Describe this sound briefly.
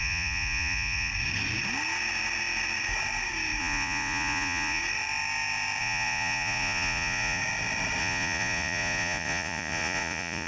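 Super Comp dragster's V8 engine, heard from on board, idling loudly with a low rumble at the starting line.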